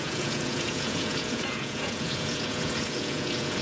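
Smoked butter sizzling steadily in a hot pan.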